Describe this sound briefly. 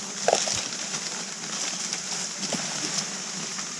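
Steady droning and buzzing of rainforest insects, with scattered snaps and rustles in the dry leaf litter as agile mangabeys move about on the forest floor, and a couple of short calls.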